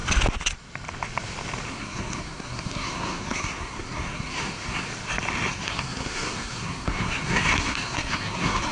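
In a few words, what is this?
wind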